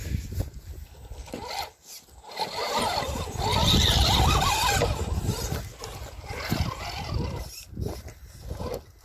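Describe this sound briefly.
Electric RC rock crawlers driving in stop-start bursts over loose rock, their motors and gears whirring, with tyres and chassis scraping and knocking on the stones.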